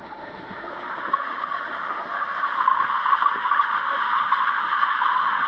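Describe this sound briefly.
Muffled underwater sound in a waterfall pool.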